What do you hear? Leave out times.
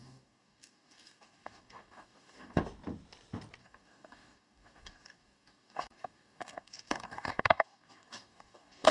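Scattered clicks, knocks and rustling from a car's rear door being opened and things being handled on the back seat.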